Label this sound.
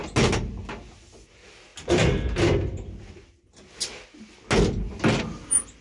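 elevator door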